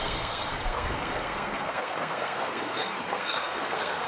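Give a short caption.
Outdoor ambience: a steady, even rushing hiss.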